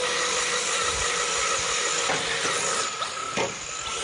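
Electric Traxxas 4-Tec RC cars driving on concrete: a steady motor and gear whine over tyre hiss, with two sharp knocks, one about two seconds in and another about a second later.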